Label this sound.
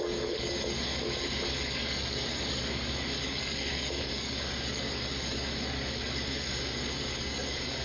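running tap water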